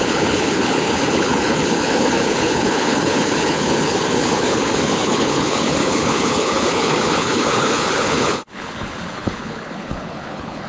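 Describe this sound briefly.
Rushing water of a small mountain creek spilling over rocky cascades: a steady, loud rush.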